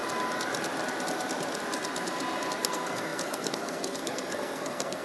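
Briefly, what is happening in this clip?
LGB large-scale (1:22.5) model train coaches rolling past on the track, their wheels ticking over the rail joints in many small irregular clicks over a steady rumble of running noise.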